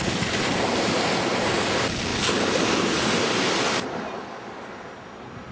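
Shallow surf washing and splashing close to the microphone as a loud, full rush of water noise. About four seconds in it cuts off abruptly to a duller, steady rush of wind buffeting the microphone over distant waves.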